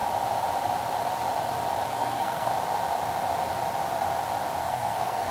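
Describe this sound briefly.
A steady, even rushing noise, like a running fan, unchanging throughout.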